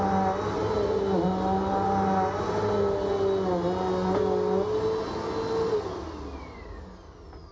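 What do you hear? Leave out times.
Bagless upright vacuum cleaner running on carpet.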